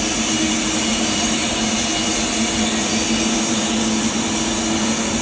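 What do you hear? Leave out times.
Steady mechanical drone with a rushing hiss and a constant low hum, the running machinery and ventilation of a fabrication shop.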